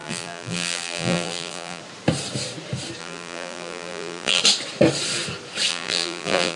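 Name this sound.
hair rustle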